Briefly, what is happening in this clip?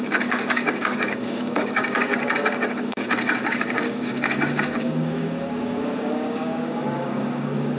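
A scratch-off lottery ticket being scratched.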